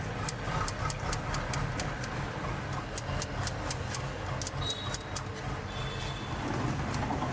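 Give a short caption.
Knife chopping green capsicum on a cutting board.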